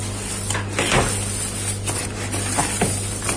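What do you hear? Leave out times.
Risen yeast dough being punched down and gathered by hand in a plastic bowl: faint soft squelching and rubbing, with a few light knocks against the bowl.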